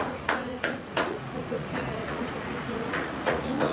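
A series of sharp knocks: about five irregular strikes in the first second and a half, then one more near the end, with background voices underneath.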